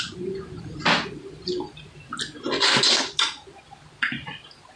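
Boiled crawfish shells cracked and pulled apart by hand: a sharp snap about a second in and a louder cluster of crackles around three seconds in.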